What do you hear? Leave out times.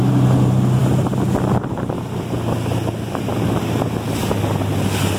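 Tow boat's engine running steadily, with the wake churning behind the boat and wind buffeting the microphone.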